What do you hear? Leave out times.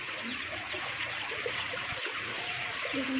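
Hands mixing and kneading a crumbly dough of grated cauliflower and wheat flour in a stainless steel plate: a steady scratchy rustle full of small crackles.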